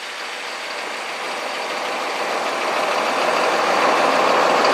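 Chopped corn silage pouring out of a tipping dump wagon into a semi trailer, a rushing noise that grows steadily louder as the load slides, over a running tractor engine. It cuts off suddenly at the end.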